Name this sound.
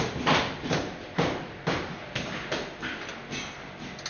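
wrench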